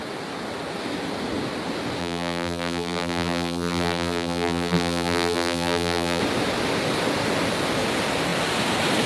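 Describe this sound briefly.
Heavy cyclone storm surf: big waves breaking continuously into white water in a steady rushing wash. The surge swells several times.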